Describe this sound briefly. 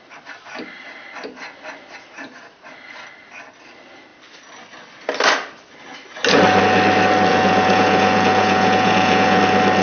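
Belt grinder grinding a steel sword blade.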